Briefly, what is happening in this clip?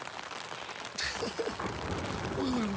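Heavy rain on a tent.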